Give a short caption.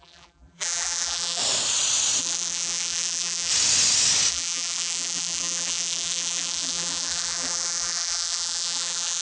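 Compressed-air paint spray gun spraying a coat of paint.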